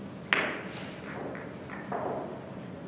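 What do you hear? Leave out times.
Hard clacks of pool balls.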